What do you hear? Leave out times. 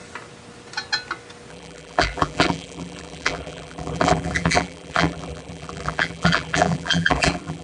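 Rusty heavy pressed-steel toy dump truck from the 1920s being handled and turned over.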